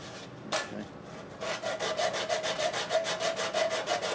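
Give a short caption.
Hand sanding of hardened body filler on a sheet-metal engine shroud with coarse 36-grit sandpaper on a wooden sanding block: rapid back-and-forth scraping strokes, knocking down high spots.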